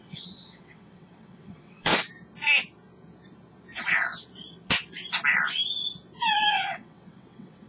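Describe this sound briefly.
African grey parrot vocalizing: a string of varied squawks, gliding calls and sharp clicks.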